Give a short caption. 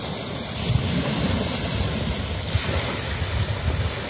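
Small waves washing onto a sandy beach, a steady surf hiss, with irregular low rumbles of wind buffeting the microphone.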